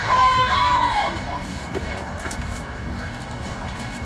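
A person's long, drawn-out shout, held on one pitch and then falling away a little over a second in, with a short knock about two seconds in. A steady low rumble runs underneath.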